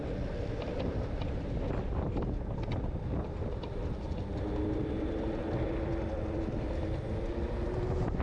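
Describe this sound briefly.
ONYX RCR electric bike's motor whining under way.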